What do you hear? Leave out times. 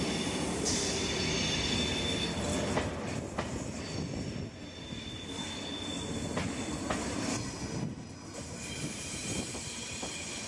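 Thalys TGV-PBKA high-speed train moving out through the station tracks past the listener.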